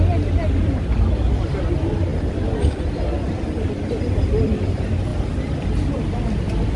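Busy city-street ambience on foot: background chatter of passers-by over a steady low rumble of traffic and wind on the microphone.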